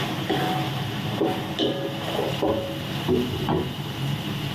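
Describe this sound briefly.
Wooden spatula stirring and scraping food in a metal wok, with sharp clacks as it knocks the pan, over a steady sizzle of frying chicken and vegetables.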